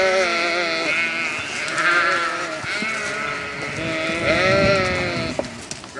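Sheep bleating: several long, quavering bleats one after another.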